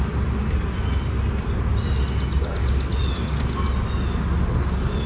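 A small songbird's rapid trill of quick, evenly spaced high notes about two seconds in, lasting nearly two seconds, over a steady low outdoor rumble.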